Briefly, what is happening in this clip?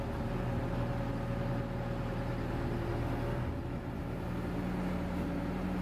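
Kato HD512E excavator's diesel engine running steadily under load.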